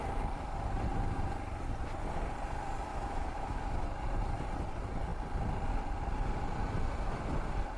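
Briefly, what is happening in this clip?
Royal Enfield Himalayan 411's air-cooled single-cylinder engine running steadily while the bike is ridden at low speed through town traffic, with a low rumble of wind on the microphone.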